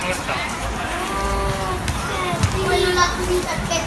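Children's voices calling out across an open football pitch during play, with one ball-kick thud about two-thirds of the way through.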